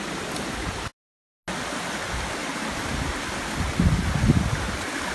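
Steady rushing of a nearby stream, with a brief dropout to silence about half a second in and a few low rumbles near the end.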